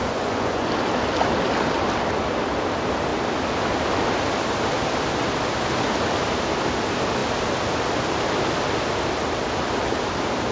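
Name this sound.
waves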